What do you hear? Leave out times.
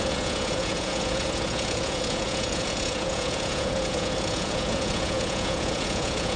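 Tractor and grass-harvesting machinery running steadily under load, with a constant machine whine over the engine.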